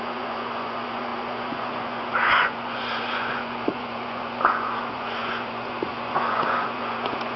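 A kitten play-fighting with a person's hand on carpet: a few short scuffling bursts and light taps over a steady low hum.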